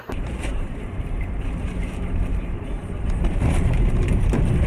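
Low road and engine rumble of a moving car heard from inside the cabin, starting abruptly and building steadily louder, with two sharp knocks near the end.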